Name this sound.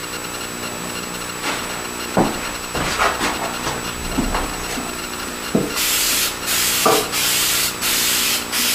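spray can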